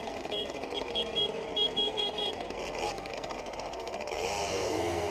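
Several 50cc geared mopeds' small two-stroke engines running together, with a rev that rises and falls near the end. A string of short high beeps sounds during the first half.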